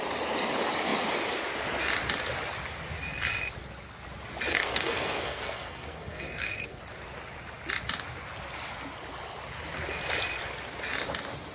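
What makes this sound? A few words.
waves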